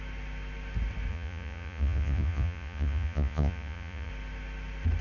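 Computer keyboard being typed on, the keystrokes picked up mostly as dull low thumps in quick clusters, over a steady electrical hum.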